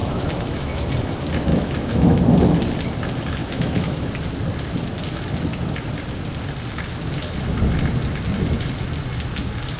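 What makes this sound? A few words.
thunderstorm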